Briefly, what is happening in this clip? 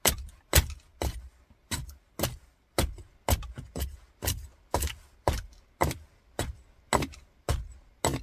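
Light one-piece hatchet striking the top of an upright split firewood log, shaving off thin kindling splinters.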